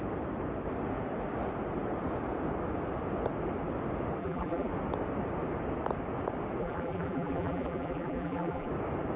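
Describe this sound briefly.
Steady rushing of wind and sea surf, with a few short sharp clicks.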